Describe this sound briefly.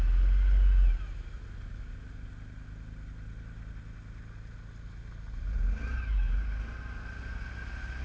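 Off-road vehicle engine running as it drives along a muddy trail.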